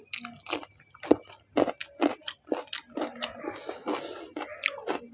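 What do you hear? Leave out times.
A person chewing big mouthfuls of chicken biryani eaten by hand, with a rapid, continuous run of wet smacking clicks from the lips and mouth.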